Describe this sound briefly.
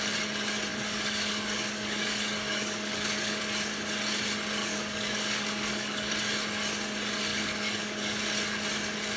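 Hottop drum coffee roaster running: a steady motor and fan hum, with coffee beans rattling as they tumble in the rotating drum.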